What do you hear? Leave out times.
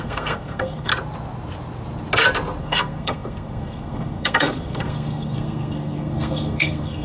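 A hammer tapping a pry bar against the rear axle hardware to work a part loose. It comes as irregular bunches of sharp metal knocks and clinks with quieter pauses between.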